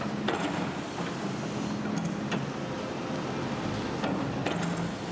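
Doosan crawler excavator's diesel engine running steadily under load as the bucket digs into soil, with several sharp knocks and clanks from the working bucket and arm.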